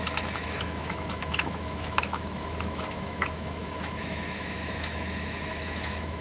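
A cat chewing cat grass: a few short, crisp clicks of chewing in the first half, then it stops. A steady low electrical hum runs underneath.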